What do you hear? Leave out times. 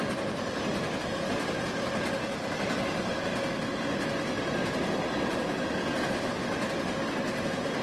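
Empty covered hopper cars of a potash freight train rolling past at high speed, with a steady loud rumble and clatter of wheels over the rails. Steady ringing tones run through the noise.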